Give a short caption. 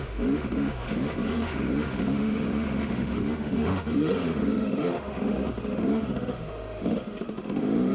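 Dirt bike engine being ridden hard on a trail, revving up and easing off again and again, with the rattle and scrape of the bike over rough ground.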